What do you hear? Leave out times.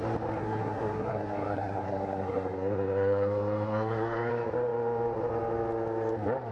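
Yamaha XJ6 inline-four engine heard from on the bike while riding, running at steady revs over wind rush.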